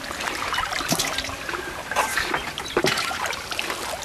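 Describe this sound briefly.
Hands squelching and sloshing through soft wet mud and shallow muddy water, with irregular wet slaps and splashes.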